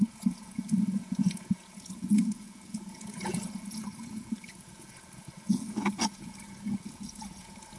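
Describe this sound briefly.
Muffled underwater water noise: irregular gurgling and swishing surges.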